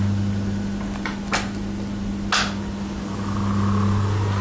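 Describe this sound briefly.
Powered wheelchair's electric drive motors humming as the chair is driven, the hum easing off and picking up again as the speed changes, with a few sharp clicks scattered through.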